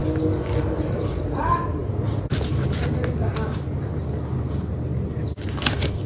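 Paper pages of a ring-binder diary being turned by hand, rustling and flapping, with a few sharp page-flip snaps over a steady low background hum.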